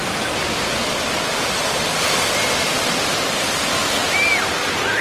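Steady rushing noise of ocean surf and wind, with two faint high chirps near the end.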